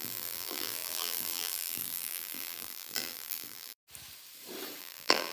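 Flat spatula scraping and stirring a thick masala paste in a metal kadai while it fries with a light sizzle of oil, being cooked down until the oil separates. The sound cuts out for a moment about two-thirds through, and a sharper scrape comes near the end.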